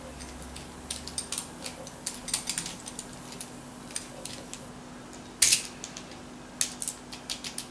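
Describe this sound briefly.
Light metallic clicks and ticks of a dimple pick and tension tool working the pins of a brass Magnum 7-pin dimple euro cylinder during single-pin picking. Scattered single clicks.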